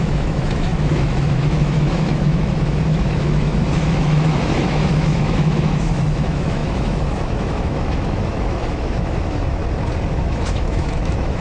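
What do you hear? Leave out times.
Passenger train running along the track, heard from inside the carriage: a steady rumble of wheels and running noise.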